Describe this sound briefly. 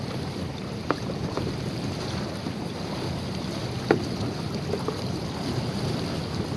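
Steady rushing of a full, fast-flowing muddy river, with a few sharp clicks scattered through.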